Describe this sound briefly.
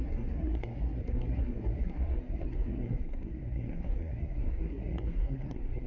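Steady loud rumble inside the cabin of a Boeing 737-800, its CFM56-7B engines and the airflow running evenly, with light knocks and rattles throughout.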